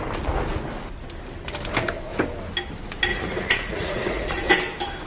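Keys and a door latch being worked as a flat door is unlocked and opened: scattered light clicks, knocks and metallic jingles, with a louder clack about four and a half seconds in.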